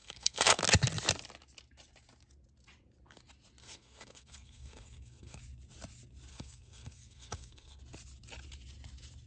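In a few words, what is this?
card pack wrapper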